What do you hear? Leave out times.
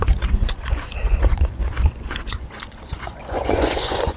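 Several people loudly slurping and chewing noodles and beef broth.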